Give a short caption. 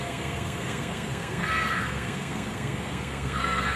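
Outdoor background: a steady low rumble like distant traffic.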